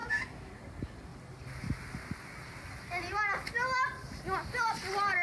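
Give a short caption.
A child's high-pitched voice in short bursts of shouts and exclamations throughout.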